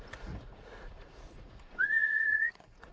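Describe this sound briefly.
A single whistle to the bird dogs.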